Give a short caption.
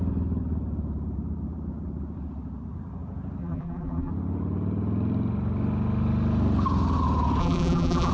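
Harley-Davidson V-twin motorcycle engines revving hard across several cut-together stunt clips.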